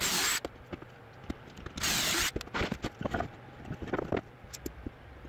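2x4 pieces being handled on a wooden workbench: two short scrapes about two seconds apart, then a scatter of light knocks and taps.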